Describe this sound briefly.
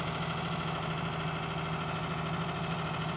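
Sonalika DI 750 tractor's diesel engine running while it drives and manoeuvres with a loaded soil trailer.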